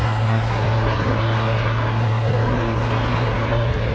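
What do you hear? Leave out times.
Car engine and road noise while driving at a steady pace, a continuous hum with a held engine tone.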